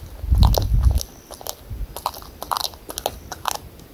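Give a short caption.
Six-banded armadillo chewing and biting into a dead boa's body: irregular crunching bites with sharp clicks.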